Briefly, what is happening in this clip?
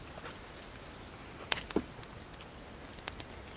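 Wood campfire crackling, with a few sharp pops scattered over a low steady background.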